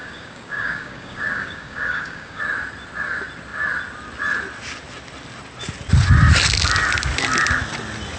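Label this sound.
crow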